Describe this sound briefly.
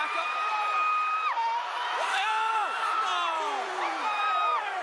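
Stadium crowd shouting and cheering during a rugby match, many voices overlapping, with individual shouts close to the microphone.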